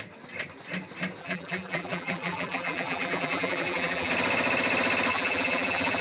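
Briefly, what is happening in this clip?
Brother PR1055X 10-needle embroidery machine sewing a placement stitch.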